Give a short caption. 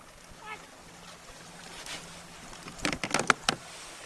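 A hooked small flounder flapping on the line beside a kayak.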